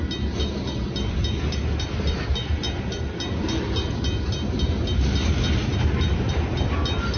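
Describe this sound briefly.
Covered hopper cars of a freight train rolling past close by.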